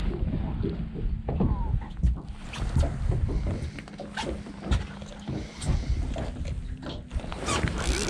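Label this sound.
handling noise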